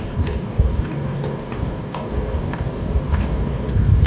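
A man chewing a mouthful of beef jerky with his lips closed: faint, irregular wet mouth clicks and soft low thumps of the jaw.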